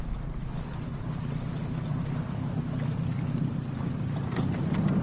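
Sea ambience: wind and water on the open harbour with a low steady rumble.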